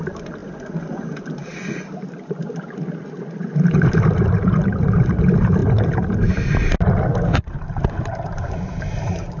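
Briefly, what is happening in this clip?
Scuba breathing heard underwater.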